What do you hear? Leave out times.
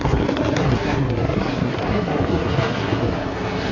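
Small harbour tour boat's engine running steadily under way, with heavy wind buffeting the microphone.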